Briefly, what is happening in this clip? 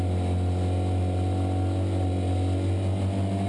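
Citroën 2CV race car's air-cooled flat-twin engine running hard, heard from inside the car.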